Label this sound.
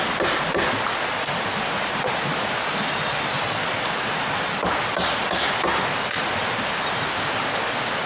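wood chopping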